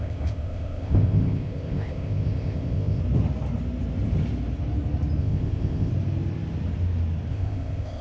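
Inside a city bus under way: steady low engine and road rumble, with a faint whine that rises and falls in pitch and a bump about a second in.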